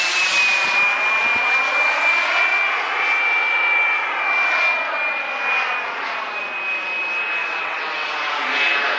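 Small gas turbine of a radio-controlled model jet in flight. A steady high whine rides over a rushing jet noise that swells and sways as the plane passes. The whine drops slightly in pitch about half a second in, then holds, and the sound eases a little in the second half.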